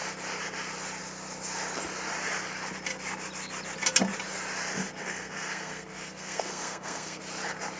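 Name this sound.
paper towel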